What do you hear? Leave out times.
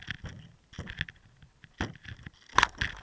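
A caught blackfish (tautog) and the landing net holding it scraping and clicking against a boat deck in several bursts.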